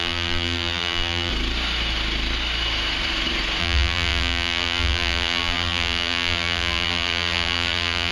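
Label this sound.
small engine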